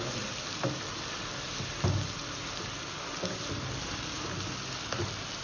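Sliced onions sizzling in hot oil in a nonstick pot over high flame, stirred with a wooden spatula that scrapes and now and then knocks against the pan. The onions are freshly added and still raw, at the start of being sautéed soft.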